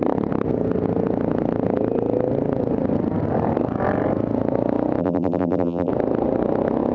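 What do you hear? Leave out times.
Motorcycle engine running under way, its pitch rising and falling as the rider accelerates and changes speed, heard from on the bike with wind rushing over the microphone.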